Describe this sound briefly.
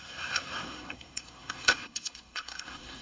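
Geared rolling mill rolling a cast shibuichi ingot down into strip: irregular metallic clicking and rattling from the gears and rollers, with some sharp clacks.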